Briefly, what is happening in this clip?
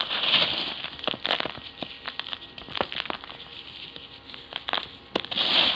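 Sand-cement-clay balls being crushed and crumbled by gloved fingers: gritty crackling with many sharp snaps of breaking pieces and stretches of sandy hiss as grains rub and fall.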